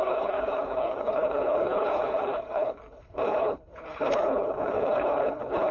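Small electric motor and gearbox of a 1/6-scale RC Jeep crawler whining steadily, then cutting in and out in short bursts from about two and a half seconds in as the throttle is pulsed while it crawls over tree roots. A brief sharp scrape comes about four seconds in.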